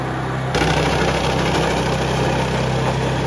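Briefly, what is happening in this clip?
Small petrol-engine wood chipper running under load, chipping green leafy branches as they are fed in. The engine note stays steady and shifts abruptly several times as the footage cuts between shots.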